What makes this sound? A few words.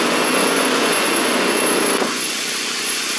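engine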